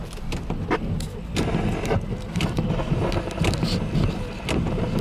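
Storm wind buffeting the microphone in a low rumble, with rain and sharp ticks of drops striking close by. The rain noise grows denser about one and a half seconds in.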